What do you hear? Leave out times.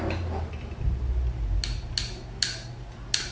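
Paper plate and pipe cleaner being handled on a tabletop: scattered rustles and taps.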